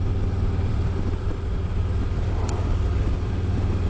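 2017 Harley-Davidson Ultra Classic's Milwaukee-Eight 107 V-twin running steadily at cruising speed, a constant low rumble with wind and road noise over it.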